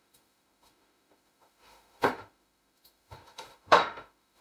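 Kitchen knife chopping broccoli on a wooden cutting board: a few separate knocks of the blade against the board, starting about two seconds in.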